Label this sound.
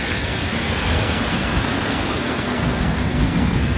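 rain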